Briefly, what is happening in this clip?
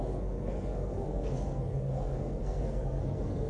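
A steady low rumbling hum with a few faint knocks.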